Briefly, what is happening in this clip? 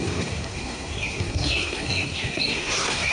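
Small birds calling with short, high whistled chirps.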